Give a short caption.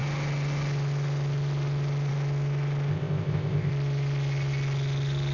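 Deutz tractor's diesel engine running flat out under full load while pulling a weight sled. Its pitch holds steady for most of the pull.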